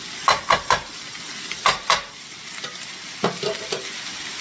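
Diced bell peppers, onion and celery frying with browning turkey sausage in a skillet of hot oil, a steady sizzle, while a spoon stirs and knocks against the pan: five sharp clacks in the first two seconds or so, then quieter stirring.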